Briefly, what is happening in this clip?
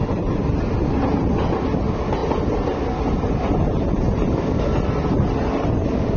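Mumbai suburban local train running at speed, heard from on board: a steady, loud rumble of steel wheels on the rails.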